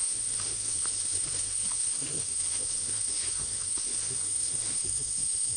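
White-lipped peccaries grunting low while they feed, with short clicks and crackles of chewing and rustling among fruit and leaf litter. A steady high whine sounds throughout.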